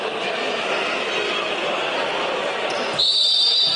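Crowd chatter echoing in a sports hall. About three seconds in, a referee's whistle gives one sharp blast about a second long, the signal for the kick-off of a futsal match.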